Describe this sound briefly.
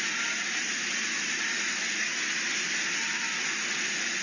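Loud, steady rush of water pouring through open dam spillway gates, with faint voices underneath.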